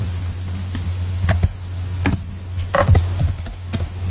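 A few faint, scattered computer keyboard keystrokes and clicks, mostly in the second half, over a steady low hum.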